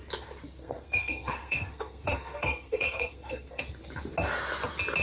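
Hot chocolate being sipped and slurped from a plastic ladle held to the lips: a run of short, irregular clicks and smacks, with a longer breathy slurp about four seconds in.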